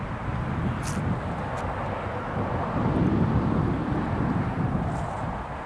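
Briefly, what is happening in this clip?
Steady outdoor background noise, a low rumble and hiss.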